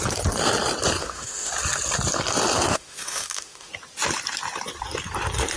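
Dry plant stalks and roots crunching and crackling as they are pulled from the soil and pushed into a plastic sack, in irregular bursts with a short lull in the middle.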